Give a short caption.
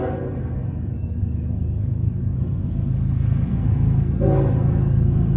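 A Canadian Pacific coal train's locomotive sounds its Nathan K5HL five-chime air horn in three blasts.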